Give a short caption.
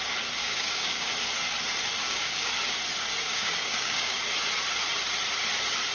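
A180 corn mill with 18 cm grinding discs, driven by a 2.2 kW (3 HP) electric motor, running at full output and cracking dried corn kernels. It makes a steady, even grinding noise, mostly high-pitched, with no let-up.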